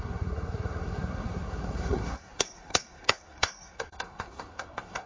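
Farrier's driving hammer striking horseshoe nails into a horse's hoof: five sharp metallic blows about three a second, then a run of lighter, quicker taps. Before the hammering, a loud low rumble fills the first two seconds and stops abruptly.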